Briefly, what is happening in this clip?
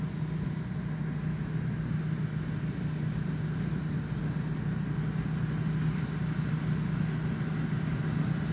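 Sakpattana KM-67 rice combine harvester at work, its engine running steadily under load with a thin high whine above it, getting gradually louder.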